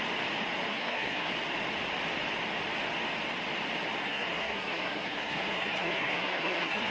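Sound-art installation of many small speakers, each playing static at a different level, blending into one steady, loud hiss that sounds like a train coming.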